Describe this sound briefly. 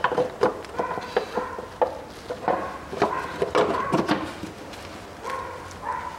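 Plastic timing-belt cover being fitted over the engine, with light clicks and knocks of plastic and tools throughout.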